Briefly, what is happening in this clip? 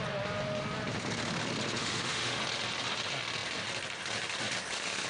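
Peugeot rally hatchbacks' engines revving hard, climbing in pitch through the gears, with sudden cuts from one car to the next.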